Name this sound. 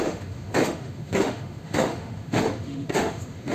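marching footsteps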